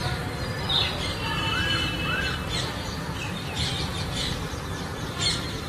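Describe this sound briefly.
Birds chirping faintly, scattered short chirps and a few brief whistled calls, over a low steady background noise.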